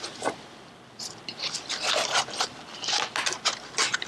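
Gloved hands handling a cardboard test-kit box and removing a paper absorbent pad: scattered rustling and light clicks, with a brief lull about half a second in and the sharpest clicks about three seconds in.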